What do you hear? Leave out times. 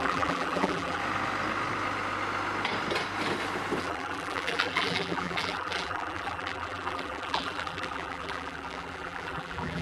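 A rail-mounted truck's engine running steadily.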